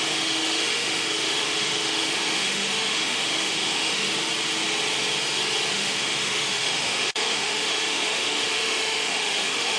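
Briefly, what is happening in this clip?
Electric meat grinder with a sausage-stuffing tube running steadily as it fills a pork-intestine casing.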